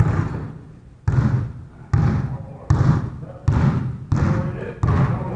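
A basketball is dribbled on a hardwood gym floor, about eight bounces slightly under a second apart and a little quicker toward the end, each echoing in the gym.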